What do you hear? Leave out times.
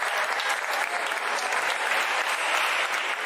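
Dense, steady clatter of many table tennis balls striking tables and rackets across a busy multi-table hall, with a faint murmur of voices.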